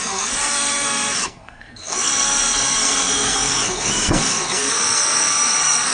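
Cordless drill-driver motor whining as it drives a screw into 3 mm metal, in two runs: a short one of about a second and a half, then after a brief pause a longer one of about five seconds with a sharp click partway through. Its speed shifts as it works, and the screw keeps spinning in place once driven fully home.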